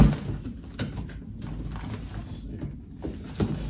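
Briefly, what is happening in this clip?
Cardboard box being slit open with a utility knife and handled, with irregular scraping, rustling and knocks of cardboard.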